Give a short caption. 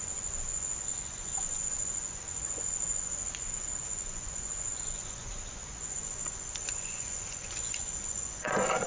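Steady high-pitched drone of insects.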